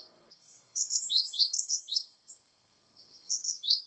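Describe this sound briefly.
Cinereous tit (glatik wingko) singing.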